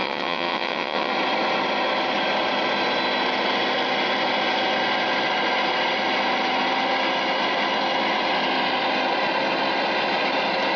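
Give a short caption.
Electric hydraulic pump of a radio-controlled Liebherr 970 model excavator whining steadily under load as the boom and grapple are worked.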